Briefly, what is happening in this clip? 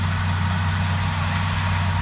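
Massey Ferguson 6290 tractor's six-cylinder diesel running steadily under load while pulling a Krone Comprima CF 155 XC baler-wrapper through the swath.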